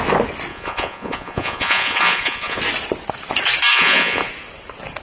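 Scattered footsteps and knocks on a rubble-strewn floor. About three and a half seconds in comes a loud, brief screech with a tone in it, which fades out within a second.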